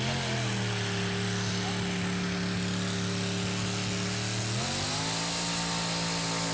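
Mud-bog truck engine held at high revs as the truck ploughs through the mud pit, loud and steady. About four and a half seconds in it climbs to a still higher pitch and holds there.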